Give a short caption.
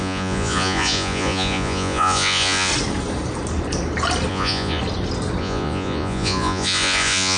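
Water poured from a cup into a pot of browned chicken and masala.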